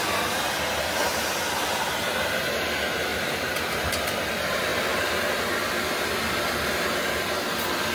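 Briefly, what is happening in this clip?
Vacuum cleaner running steadily, air rushing through its hose and nozzle as the nozzle is moved over a tiled floor.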